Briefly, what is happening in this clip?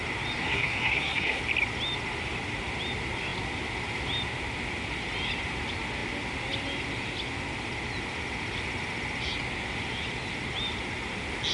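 Wild birds calling in bushland.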